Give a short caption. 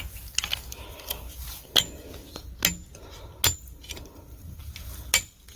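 A yellow plastic snap-on insulator being worked onto a steel T-post.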